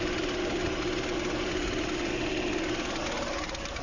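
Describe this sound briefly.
Oat seed pouring from an overhead spout into a spreader hopper, over machinery running steadily.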